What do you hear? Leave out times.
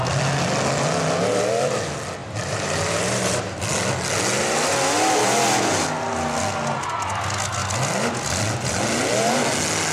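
Several demolition derby cars' engines revving hard at once, their pitches rising and falling over one another as the cars push and spin in the dirt.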